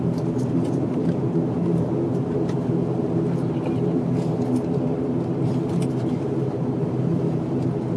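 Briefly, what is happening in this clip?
ATR 72-500's twin turboprop engines and propellers running while the airliner taxis, heard inside the passenger cabin as a steady multi-tone drone.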